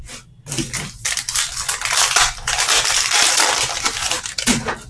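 Foil wrapper of a Panini Optic basketball card pack crinkling as it is torn open by hand, loudest around the middle. A short knock at the very start.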